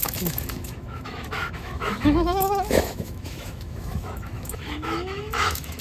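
A dog panting rapidly, with two short rising whines, the second about four and a half seconds in.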